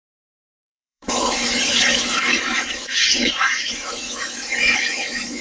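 EVP recorder playback of a loud, rushing hiss, starting suddenly about a second in after dead silence and cutting off abruptly at the end. The investigators present it as a spirit voice saying "bullshit, she likes me... me".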